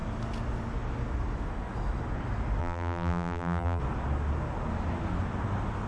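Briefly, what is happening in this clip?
Steady road traffic noise, a continuous low rumble with no single vehicle standing out.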